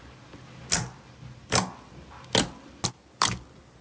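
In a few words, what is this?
slime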